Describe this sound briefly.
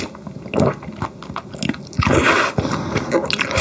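Close-miked eating of marinated pork ribs and cold noodles in iced broth.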